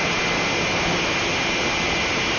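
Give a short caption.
Electric RC glider's motor and propeller running steadily in flight, heard through a camera mounted on the plane: a loud, unbroken rush with a steady high whine over it.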